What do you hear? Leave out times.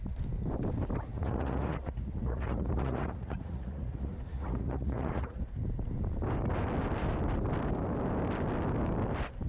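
Heavy wind buffeting a helmet-mounted GoPro's microphone on a fast mountain-bike descent of a dirt and gravel trail, with tyre noise and frequent knocks and rattles from the bike over bumps.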